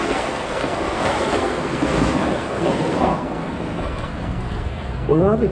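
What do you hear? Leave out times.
Shallow water sloshing and splashing as someone wades through a flooded concrete river culvert.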